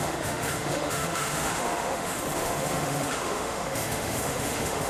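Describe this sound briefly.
A small engine running steadily, with a few short clicks and knocks over it.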